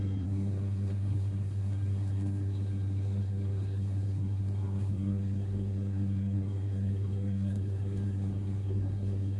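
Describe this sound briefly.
Cabin drone of an ATR 72-600 turboprop in flight: a loud, deep, steady hum from its six-bladed propellers and engines, unchanging throughout.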